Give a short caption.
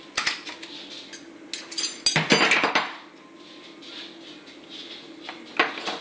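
Metal cutlery clinking and clattering as spoons and utensils are pulled out of a dishwasher's plastic cutlery basket.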